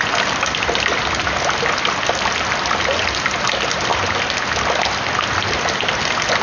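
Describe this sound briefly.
Rain falling into a bucket of water: a steady, dense stream of small drop splashes on the water's surface.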